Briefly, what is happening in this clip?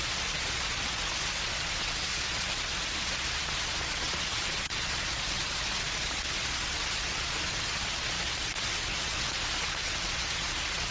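Steady hiss and low hum of an old film soundtrack.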